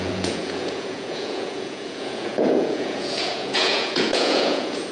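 Cricket ball and bat impacts in a practice net: a few knocks and thuds, the loudest and sharpest crack about four seconds in, as the bat strikes the ball.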